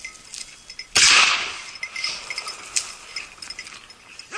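A single shotgun shot about a second in, loud and sudden, with a short echoing tail, fired at a wild boar. Light metallic clinking comes and goes around it.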